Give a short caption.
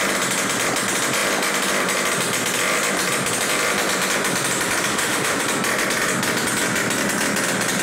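Custom 300 cc two-cylinder Yamaha RX King two-stroke engine, built on RX King crankcases with Kawasaki Ninja cylinder blocks and heads, running loud and steady, heard close up.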